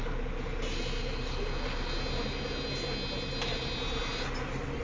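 Mercedes-Benz Citaro city bus diesel engine idling with a steady low hum. About a second in, a thin high-pitched whine joins it and stops near the end.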